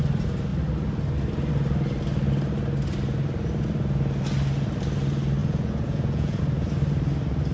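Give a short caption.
A steady low hum of a running engine, even and unbroken, with a few faint clicks over it.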